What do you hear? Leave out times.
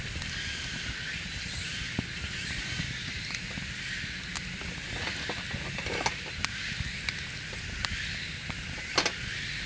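Wood campfire burning with a steady crackle and hiss over a low rumble, broken by a few sharp snaps.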